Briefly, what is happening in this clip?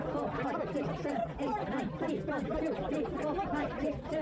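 Many people talking at once: indistinct crowd chatter with no single voice standing out, and a faint, quick, regular ticking behind it.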